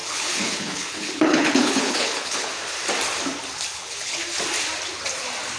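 Footsteps in rubber boots splashing through shallow sewage floodwater on a tiled floor, with a louder splash about a second in.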